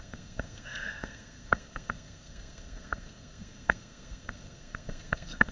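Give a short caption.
Scattered light clicks and clatter of metal carabiners and a rappel device handled with gloved hands, with brief rustling of rope and gloves.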